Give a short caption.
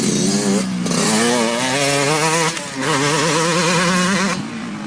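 Motocross dirt bike being ridden round a dirt track, its engine revving up and falling back over and over as the rider works the throttle and changes gear.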